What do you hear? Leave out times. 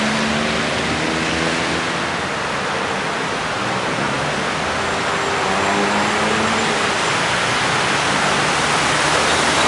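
Traffic driving through a flooded street: car and truck engines running and tyres swishing through standing water, heard as a steady wash of noise.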